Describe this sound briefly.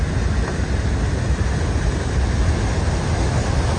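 Steady rush of water pouring over Niagara Falls, a deep, even noise heaviest in the low end.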